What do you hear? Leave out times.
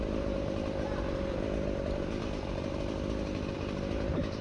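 Engines running steadily at work pitch.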